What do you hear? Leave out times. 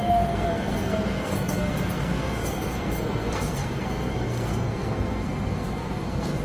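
Keikyu New 1000 series train's Toyo IGBT-VVVF inverter whining.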